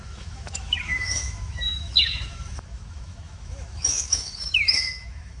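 Short, high chirping calls that slide downward in pitch, a few about a second or two in and a quicker cluster near the end, over a steady low rumble.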